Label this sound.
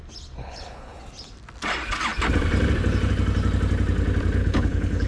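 ATV engine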